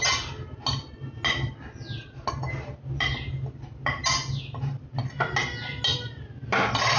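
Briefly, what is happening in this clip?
A metal spoon repeatedly clinks and taps against a stainless-steel mixer-grinder jar and the edge of a plate while spice powders are scraped into the jar.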